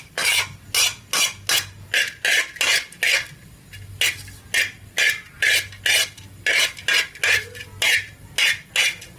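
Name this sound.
wok stirring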